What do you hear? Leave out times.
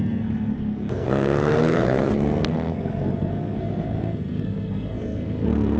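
Motorcycle engines accelerating.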